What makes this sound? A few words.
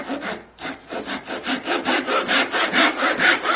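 hand saw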